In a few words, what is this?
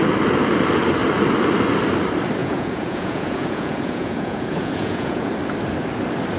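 camping stove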